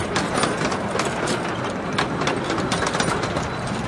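Carriages of a 15-inch gauge miniature railway train rolling past close by, their wheels clicking over the rail joints at a few clicks a second over a steady rumble.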